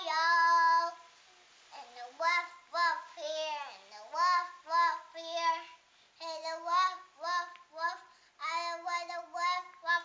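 A young child singing a tune in short notes, about two a second, after two long held notes at the start and a brief pause, with one note sliding down partway through.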